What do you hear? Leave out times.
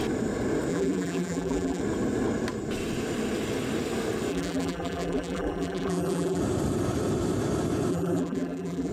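Camping gas stove burner running with a steady low rush under a pot, with some clatter of cooking utensils. The sound changes abruptly several times.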